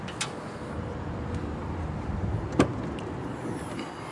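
Latches clicking as the spare-tire carrier and rear tailgate of a Toyota Land Cruiser 80 series are opened: a light click about half a second in and a louder clack just under three seconds in, over steady background noise.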